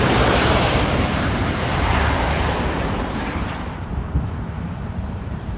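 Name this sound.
jet airliner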